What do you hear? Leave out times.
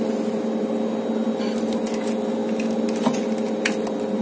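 A steady low hum throughout.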